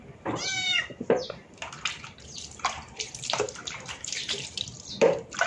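A wet kitten meows once, about half a second in, while being bathed. Then water splashes and pours in a basin as it is scooped over the kitten with a cup, a loud splash coming about four and a half seconds in.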